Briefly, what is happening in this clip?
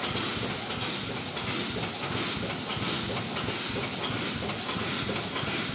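CNC resistance wire mesh welding machine running, its welding heads and wire feed clattering in a fast, even rhythm over a constant mechanical noise.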